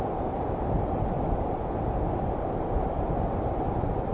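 Steady roar of a tall waterfall in full monsoon flow: a dense, unbroken rushing noise weighted to the low end.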